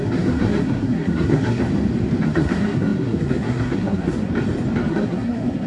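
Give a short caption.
Empty freight hopper wagons rolling past on the rails: a steady, loud rumble of wheels on track, with light clicks of wheels over rail joints.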